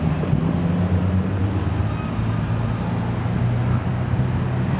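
Street traffic below a balcony: a motor vehicle's engine running with a low, steady hum over the general noise of the road.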